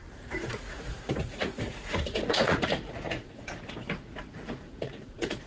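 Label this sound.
handling noise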